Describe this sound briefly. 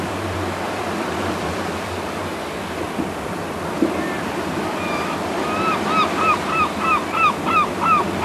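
Steady wash of sea surf.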